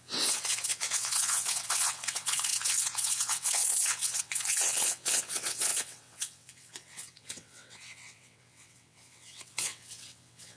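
Foil Pokémon booster pack wrapper crinkling as it is handled and the cards are pulled out of it, a dense crackle lasting about six seconds, followed by a few light clicks of cards being handled.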